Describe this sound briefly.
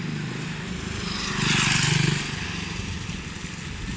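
City street traffic: a steady low rumble of road traffic.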